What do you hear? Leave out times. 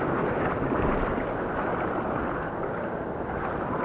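Steady rushing noise of ocean surf and wind buffeting the microphone.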